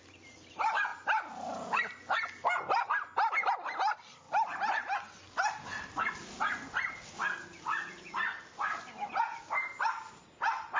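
Dogs barking in a rapid, continuous run of sharp barks, several a second, starting about half a second in.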